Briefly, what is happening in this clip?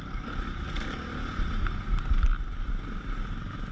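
Dirt bike engine running under load while riding over a rough dirt trail.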